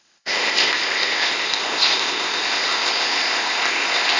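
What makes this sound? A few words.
ambient noise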